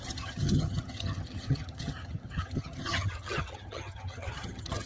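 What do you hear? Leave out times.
A boxer and a labrador-type dog play-fighting on a dry dirt path: irregular scuffing and patter of paws on the grit, with short dog vocal sounds.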